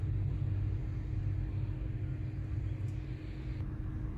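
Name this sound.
car engine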